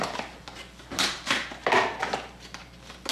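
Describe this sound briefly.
A cardboard trading-card box being cut open with scissors and pulled apart by hand: an irregular run of sharp crackles, snips and taps of cardboard and wrapping.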